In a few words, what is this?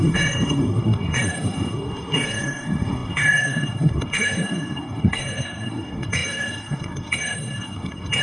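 crossing bell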